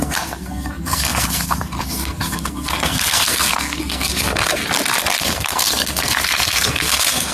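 Cardboard blind box being opened and a foil pouch pulled out of it, then the foil pouch crinkling and crackling in the hands, busier and louder in the second half.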